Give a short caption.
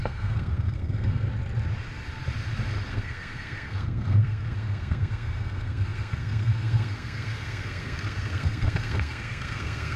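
Wind buffeting a skydiver's helmet-camera microphone during the descent.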